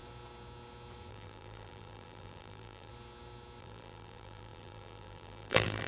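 A golf club striking a ball off a hitting mat once, near the end: a single sharp crack with a short echoing decay. A steady electrical hum runs underneath.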